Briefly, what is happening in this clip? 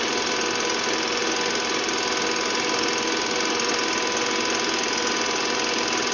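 Home-movie film projector running steadily, its motor and film mechanism giving an even, unchanging mechanical hum.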